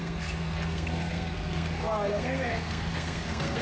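An engine idling steadily with a low, constant hum, with people talking indistinctly over it about two seconds in.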